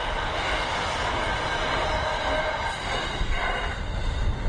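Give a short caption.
Container wagons of a long intermodal freight train rolling past on the track, their wheels giving a steady, high-pitched squeal over the rail noise.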